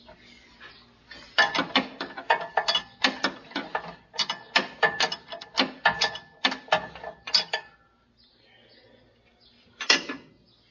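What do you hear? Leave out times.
Metal clinking and clanking as parts inside a Massey Ferguson 1840 inline baler's bale chamber are handled. It starts with faint clicks.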